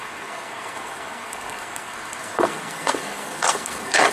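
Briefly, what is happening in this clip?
Steady outdoor hiss.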